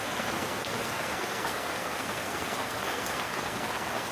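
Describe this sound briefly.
Heavy rain falling steadily: an even hiss with scattered sharp ticks of single drops striking a surface.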